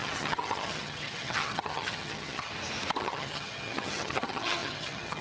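Tennis rally: a ball struck back and forth by rackets, several sharp hits at uneven intervals over steady background noise.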